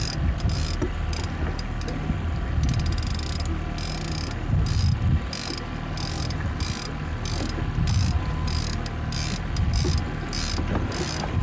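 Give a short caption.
Trolling reel being cranked, its gears giving a rapid, regular clicking as a hooked fish is reeled in, with intermittent low rumbles of wind on the microphone.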